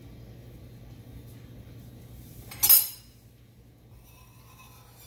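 A single sharp clink of a kitchen knife being handled against a hard kitchen surface about three seconds in, over a steady low hum.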